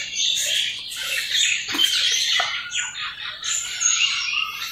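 Birds chirping faintly, many short high calls overlapping throughout, with a few soft clicks.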